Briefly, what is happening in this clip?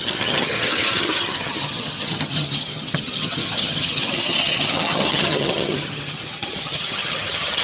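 Lego train running on 9V metal-rail track: the small electric motor whirs and the wheels rattle on the rails.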